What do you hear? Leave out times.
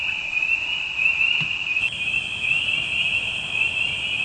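Steady night chorus of crickets chirring, a continuous high pulsing trill.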